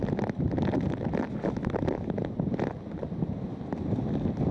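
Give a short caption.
Hurricane-force wind and driving rain of Hurricane Katrina, gusting hard and buffeting the microphone, with rain lashing the street.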